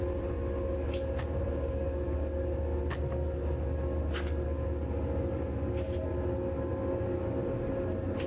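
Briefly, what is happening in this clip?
Machinery running steadily: a constant low rumble with a steady hum over it and a few scattered clicks.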